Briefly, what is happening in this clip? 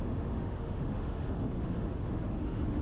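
Steady low rumble of a moving vehicle: road and wind noise that runs on without a break and is heaviest in the low end.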